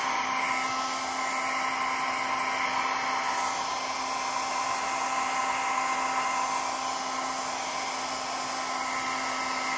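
Small handheld hair dryer running steadily, blowing across wet alcohol ink: a constant rushing of air with a fixed, steady motor whine.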